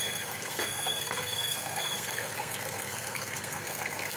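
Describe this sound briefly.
Aquarium water bubbling and trickling steadily from the tank's aeration, a constant stream of rising bubbles breaking at the surface, over a faint steady hum.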